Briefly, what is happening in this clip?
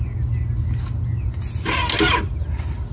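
Paint spray gun on a rented airless sprayer spraying primer onto a cabinet door in five separate passes, each a short hiss as the trigger is pulled and released.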